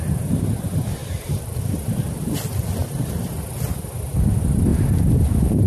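Low, uneven rumble of wind buffeting the microphone, growing louder near the end, with a couple of faint ticks.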